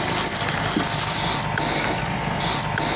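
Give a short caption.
Fishing reel being worked with faint, scattered clicks while a hooked fish is played on the line, over a low steady hum.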